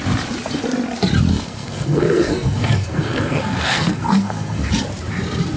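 A run of low, rumbling growls and grunts from a male lion clamping an African buffalo cow's muzzle in a suffocating hold, with the strangled buffalo's own grunts mixed in.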